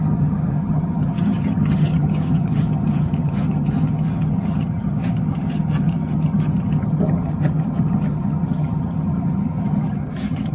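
Plastic trigger spray bottle squeezed again and again, short hissing squirts spritzing a pork shoulder on a smoker with a vinegar-and-sugar mix to keep it moist. A steady low rumble runs underneath.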